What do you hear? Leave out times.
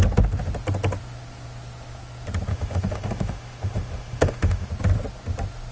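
Typing on a computer keyboard: quick runs of keystrokes in bursts, with short pauses between phrases. A low steady hum lies underneath.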